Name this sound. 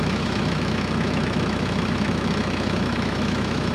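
tractor engine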